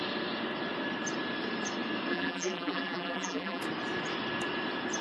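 A steady mechanical drone with a thin high whine held on one note, its level unchanging throughout; faint short high chirps come now and then.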